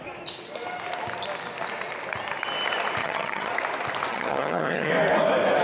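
Live game sound in a basketball gym: a ball bouncing and short squeaks over players' and spectators' voices, then cheering and applause swelling about four and a half seconds in.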